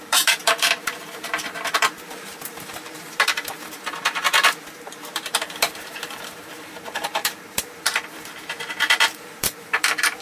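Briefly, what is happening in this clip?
Screwdriver backing screws out of a plastic TV back cover.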